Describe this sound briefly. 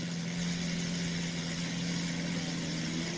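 Lamborghini Aventador's V12 engine idling steadily.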